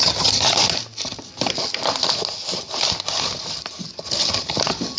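Plastic flour bag crinkling and rustling as it is handled and shifted close to the microphone, in an irregular run of small crackles.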